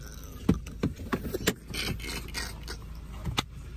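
Scattered knocks, bumps and rustling as people shift about inside a car, over a steady low hum.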